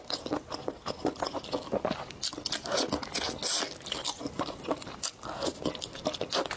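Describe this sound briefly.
Close-miked eating: a person chewing and biting sauce-coated chicken, with many small wet mouth clicks, and gloved hands tearing the meat apart.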